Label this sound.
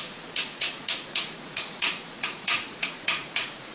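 spindle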